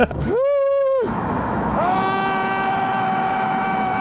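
Vehicle horn blasts over traffic noise: a short blast about half a second in, then a long, steady blast from about two seconds in.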